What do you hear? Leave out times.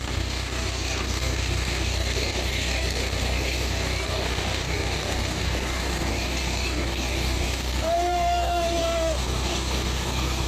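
Tractor diesel engine running steadily at a fast idle, driving a tubewell pump through a flat belt and pulley.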